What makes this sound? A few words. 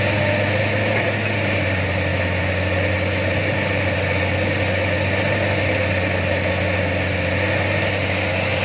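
diesel engine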